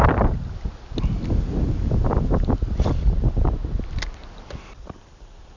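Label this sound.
wind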